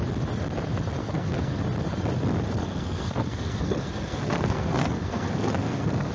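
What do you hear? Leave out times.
Steady wind buffeting the microphone of a phone riding on a moving motorcycle, with the motorcycle running underneath.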